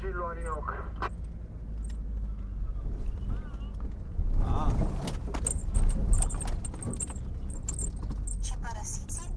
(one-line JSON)
{"title": "Chiajna, Romania - On the ring road with Ion", "date": "2016-05-19 08:30:00", "description": "Given a ride by Ion, he is navigating his van along the patchwork of Bucharest's ring road", "latitude": "44.44", "longitude": "25.97", "altitude": "95", "timezone": "Europe/Bucharest"}